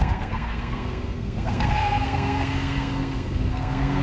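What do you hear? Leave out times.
A spool-equipped car's engine, heard from inside the cabin, revving up and down through the gears under hard acceleration, with short tyre squeals now and then.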